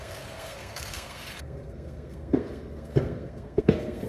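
Handling noise and thumps from carrying a white metal clothing rack and bags through a stairwell: a steady hiss for about the first second and a half, then three sharp thumps in the second half, a little over half a second apart.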